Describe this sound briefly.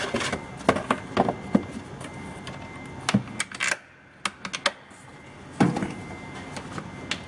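Clicks, knocks and rattles of plastic parts as the air cleaner housing and intake duct are handled and refitted over the engine after an ignition coil swap. A faint steady high tone runs underneath.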